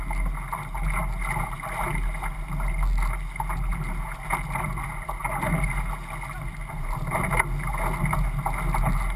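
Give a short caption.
Water rushing and splashing past the hull and outrigger float of a racing outrigger canoe under way, with paddles digging in. Wind buffets the microphone with a steady low rumble.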